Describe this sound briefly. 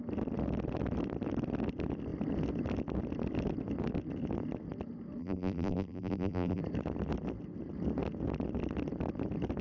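Wind buffeting the microphone, with constant irregular rattling and knocking, as from a camera riding on a bicycle over rough ground.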